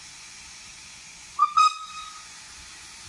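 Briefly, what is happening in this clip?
Tinkerbell-type 7¼-inch gauge miniature steam locomotive hissing steam while it stands.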